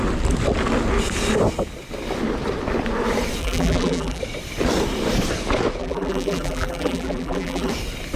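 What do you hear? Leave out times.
Wind buffeting the microphone of a mountain bike's ride camera, over the rumble of knobby tyres rolling on a bumpy dirt trail, with frequent short knocks and rattles from the bike as it hits bumps.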